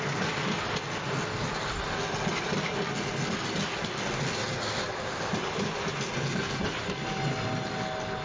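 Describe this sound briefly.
Russian passenger coaches running past at speed close by.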